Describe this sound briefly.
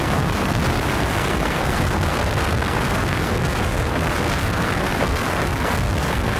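Wind buffeting the microphone of a camera on a moving jeep, with the jeep's running noise underneath: a steady, loud rush and rumble.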